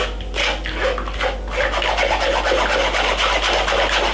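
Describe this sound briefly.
Metal spoon scraping and rubbing against a fine-mesh metal sieve, pressing wet blended pineapple-apple pulp through so the juice drains and the fibre stays behind.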